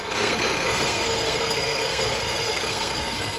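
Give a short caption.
Metal lathe running while a single-point tool cuts the external thread on a steel truck axle spindle.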